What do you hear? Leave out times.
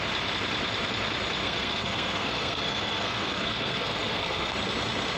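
Railway level-crossing warning bell ringing continuously and steadily, with road vehicles idling at the lowered barriers underneath.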